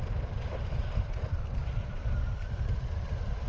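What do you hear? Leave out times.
Electric scooter ridden at speed: heavy wind buffeting on the microphone and tyre rumble over asphalt, with a faint, wavering high whine from its single 500 W hub motor.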